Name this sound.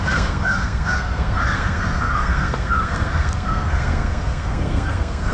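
bird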